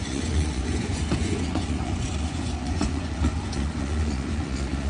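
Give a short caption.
Narrow-gauge railway coaches rolling past close by.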